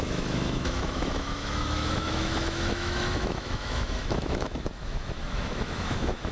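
Triumph Tiger three-cylinder engine pulling hard under acceleration in fifth gear, its note rising for about three seconds, with wind rushing over the microphone at highway speed.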